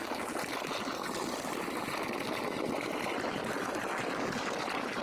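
Water gushing in a steady rush from the open forestry coupling of a pond-fed red yard hydrant at about 30 to 35 PSI, the jet splashing onto gravel.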